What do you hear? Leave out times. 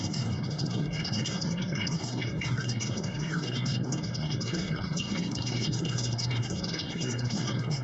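Aquarium water falling and trickling into the tank, a continuous patter of small splashes, with a steady low hum underneath.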